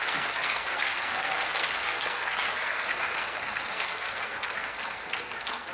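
Audience applauding, with dense clapping that slowly dies away near the end.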